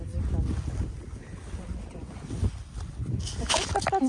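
A horse's muzzle mouthing and rubbing against the phone, giving a muffled rumbling rub on the microphone, with a sharp loud scrape near the end.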